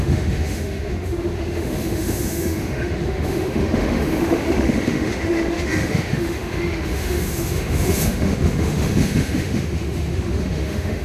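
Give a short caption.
Freight train of lumber-loaded centerbeam flatcars rolling past close by: a steady rumble of wheels on rail with frequent sharp clicks and clanks.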